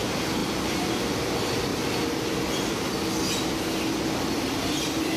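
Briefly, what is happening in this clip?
Eurotunnel shuttle train running through the Channel Tunnel, heard from inside a wagon: a loud, steady rumble and rush with a low hum.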